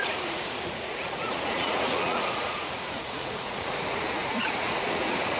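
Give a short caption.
Small waves breaking and washing up over the sand at the shoreline, a steady rush of surf.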